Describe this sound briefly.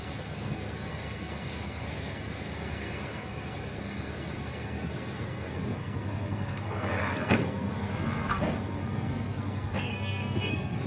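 Distant diesel locomotives of a triple-headed ore train approaching, a low steady engine rumble growing slowly louder.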